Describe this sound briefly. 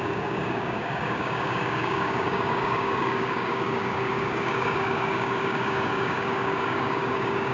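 A Komatsu PC120-5 hydraulic excavator's diesel engine runs steadily under working load as it swings and dumps soil into a truck. A constant hum-like tone rides over the engine.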